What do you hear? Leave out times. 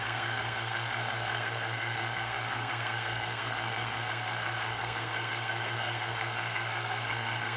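Vacuum pump running with a steady hum as it draws a vacuum chamber down toward the controller's −98 kPa cut-off point.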